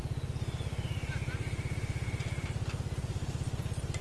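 Motorcycle engine running steadily at low cruising speed, its exhaust pulsing quickly and evenly.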